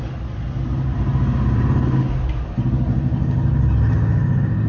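A vehicle engine running, steady and low, louder through the middle with a short break about two and a half seconds in.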